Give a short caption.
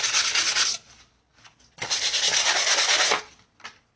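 Sandpaper rubbed quickly back and forth along the steel tang of a hunting knife, in two spells of rapid scratchy strokes.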